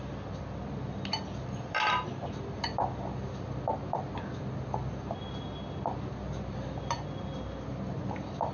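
Glass mixing bowl knocking and clinking as a hand kneads flour and water into dough in it: about ten light clinks with a short ring, the loudest about two seconds in.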